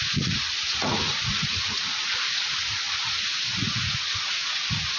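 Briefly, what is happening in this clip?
Heavy rain pouring steadily onto a brick-and-concrete courtyard, a constant loud hiss. A few brief low thumps come through it.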